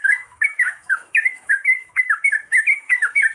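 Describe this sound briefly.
Yellow-vented bulbul (trucukan) calling to rivals and companions: a fast, even run of short chattering notes.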